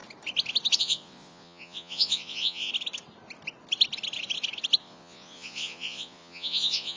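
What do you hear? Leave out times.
A flock of European goldfinches twittering.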